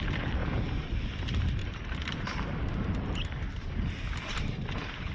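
Wind buffeting the camera microphone over the rumble of mountain bike tyres on a dirt forest trail, with sharp clicks and rattles from the bike over bumps, the loudest a little over two seconds in.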